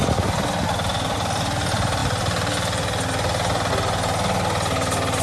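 Single-cylinder 8 hp diesel engine of a walk-behind reaper running steadily with a fast knocking beat as the machine cuts into tall sorghum stalks.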